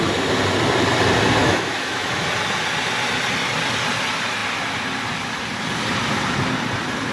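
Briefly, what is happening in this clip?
Saalasti-built Tte rail tractor (Tte 91202, a track maintenance machine with a crane) passing close by on the track: its engine running and its wheels rolling on the rails.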